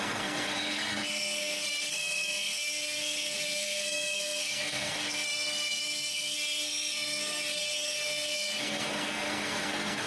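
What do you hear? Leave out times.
Laguna Swift CNC router cutting 1/2" plywood: a steady spindle whine over the rasp of the bit in the wood.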